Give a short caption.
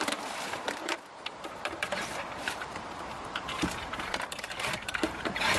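Irregular clicks and knocks of hard plastic and metal as a Henry vacuum cleaner, its hose and its tubes are handled and stowed.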